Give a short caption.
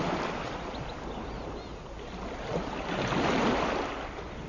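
Sea waves breaking on a beach.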